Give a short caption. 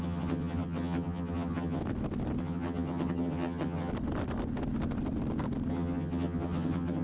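Motorcycle engine running at a steady cruise, with wind rushing over the microphone.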